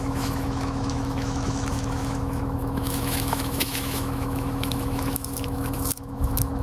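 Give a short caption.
Small power saw's motor running steadily at one pitch, with a few brief dips.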